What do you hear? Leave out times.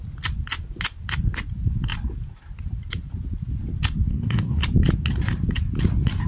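Knife blade whittling a small wooden stick.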